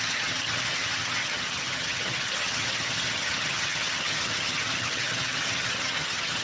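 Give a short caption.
Penne with shredded chicken and vegetables sizzling steadily in a frying pan.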